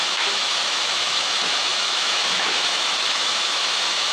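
Chopped vegetables sizzling in a frying pan: a steady, even hiss.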